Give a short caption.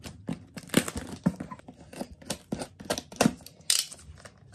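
Box cutter scoring and slicing the tape on a cardboard shipping box, with many sharp scrapes and taps on the cardboard.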